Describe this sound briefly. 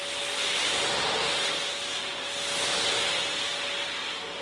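Canister vacuum cleaner running with a steady whine while its brush nozzle rubs along a wooden banister.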